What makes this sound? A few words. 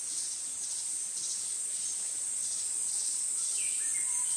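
insects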